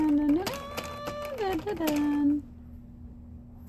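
A woman singing a wordless "dun, dun, dun" tune in held notes that step up and down, with light clicks and rattles of plastic baby toys; the singing stops about two and a half seconds in.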